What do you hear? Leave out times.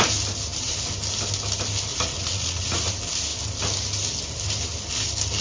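Rice stir-frying in a nonstick pan: a steady sizzle as a plastic spatula keeps turning it.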